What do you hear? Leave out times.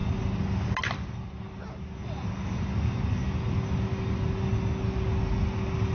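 Two slowpitch softballs struck by a brand-new Miken Freak Platinum 12 composite bat.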